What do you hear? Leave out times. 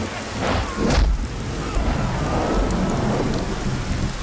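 Heavy rain falling steadily, with thunder rumbling low and several sharp cracks scattered through.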